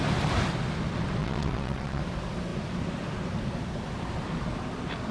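Ocean swell surging up onto a rock ledge and crashing against the cliff face, loudest near the start, then foaming white water rushing over and running off the rock as it slowly dies down.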